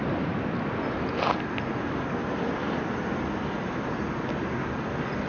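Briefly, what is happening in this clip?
Steady outdoor city ambience dominated by traffic noise.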